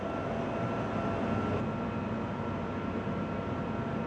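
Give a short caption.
A steady background hum: constant noise with a few thin high tones held unchanged throughout.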